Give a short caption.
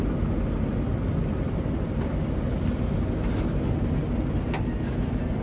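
JCB 3DX backhoe loader's diesel engine running steadily under hydraulic load as the backhoe digs and loads mud, with a few short clanks from the bucket and arm.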